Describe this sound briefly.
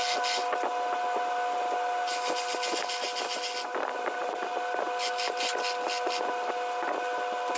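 Steel hoist chain rattling and clinking in irregular bursts as it is wrapped around and pulled to lift a cast-iron John Deere Type E hit-and-miss engine. A steady droning tone runs underneath throughout.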